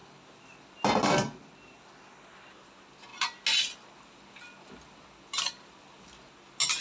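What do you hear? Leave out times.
Metal spatula clanking and scraping against a stainless steel wok while stir-frying noodles and cabbage.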